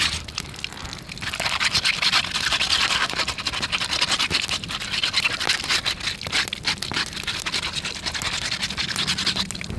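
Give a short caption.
Campfire crackling with scattered sharp pops.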